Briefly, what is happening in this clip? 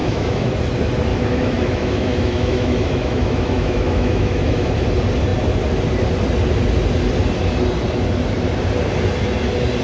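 Norfolk Southern autorack freight cars rolling past: a steady rumble of wheels on the rails.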